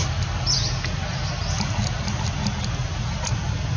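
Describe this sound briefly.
Outdoor ambience: a steady low rumble with a few short high chirps and scattered sharp clicks.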